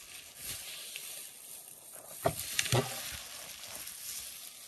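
Plastic bubble wrap crinkling and rustling as it is pulled off an alarm clock, with a couple of sharp clicks about halfway through.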